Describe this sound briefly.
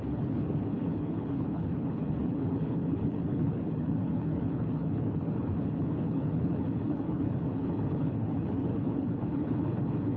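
A car driving at road speed, heard from inside the cabin: a steady, even low rumble of road and engine noise.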